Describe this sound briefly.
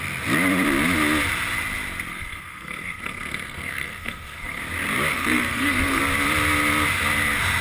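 Honda CRF450 dirt bike's single-cylinder four-stroke engine, heard from the rider's helmet, revving up and dropping back again and again as the rider accelerates, shifts and rolls off through the track's turns and jumps. Steady wind rush on the helmet microphone runs under it.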